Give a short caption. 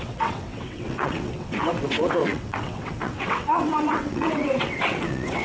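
Table tennis ball clicking off paddles and the table at irregular intervals during a round-the-table game, over players talking.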